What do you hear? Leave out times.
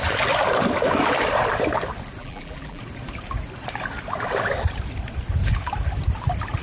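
Shallow stream water splashing in irregular bursts as a person wades and sweeps a long pole through it.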